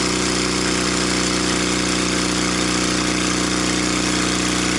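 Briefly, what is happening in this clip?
Timber Harvester bandsaw mill's engine running at a steady, unchanging speed.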